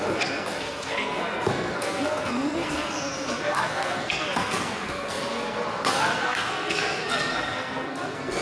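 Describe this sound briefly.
Badminton play in a large hall: irregular sharp racket strikes on shuttlecocks, some from neighbouring courts, over steady background chatter of players' voices.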